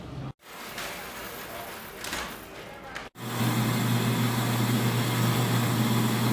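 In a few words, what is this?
coffee grinder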